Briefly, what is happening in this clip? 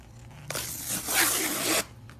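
Paper envelopes being torn open by hand: a FedEx Express envelope and a yellow envelope inside it ripped in several short spells, with paper crinkling and rustling between them.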